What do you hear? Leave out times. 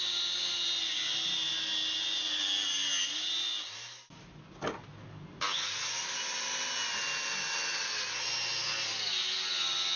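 Angle grinder with a polishing disc running against the steel face of an axe head, its whine wavering in pitch.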